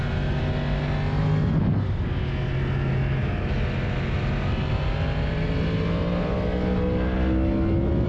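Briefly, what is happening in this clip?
Yamaha YZF-R1 inline-four engine under hard acceleration at track speed, heard onboard with heavy wind rush.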